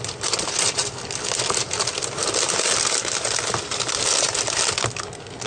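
Clear plastic card sleeves crinkling as they are handled, with an irregular stream of sharp crackles.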